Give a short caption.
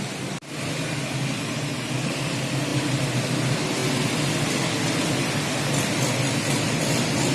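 Steady hiss of rain and water on a flooded street, with the low hum of motorbikes and motor rickshaws running as they drive through the water.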